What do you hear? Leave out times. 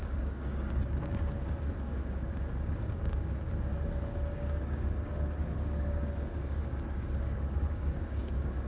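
A car driving along a paved road, heard from inside the vehicle: a steady low rumble of tyres and engine, with the engine hum slowly rising and falling as the speed changes.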